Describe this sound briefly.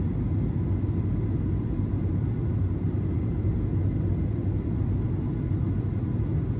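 Boeing 737-800 cabin noise from a window seat: steady engine and airflow noise from the CFM56-7B turbofans, mostly low and even, heard while the airliner descends toward landing.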